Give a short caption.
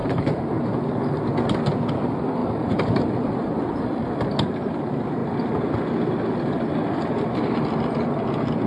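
Miniature railway carriages rolling along the track, heard from on board: a steady rumble of wheels on rail with occasional sharp clicks, as at rail joints.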